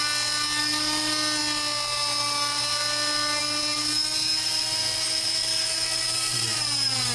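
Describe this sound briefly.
Electric cast saw's motor running with a steady high whine as its oscillating blade cuts through the helmet shell.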